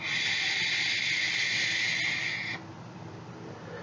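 Someone taking a vape on a sub-ohm tank: a steady airy hiss that lasts about two and a half seconds, then stops.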